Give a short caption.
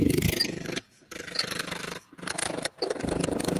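Body hammer tapping rapidly against a dolly, rolling a steel door skin's hem flange over the door frame.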